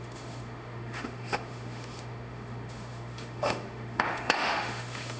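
A few light knocks of a wooden salt-and-pepper box and a spatula against a stainless steel mixing bowl, then about a second of scraping near the end as a spatula stirs yogurt and basil in the bowl. A steady low hum runs underneath.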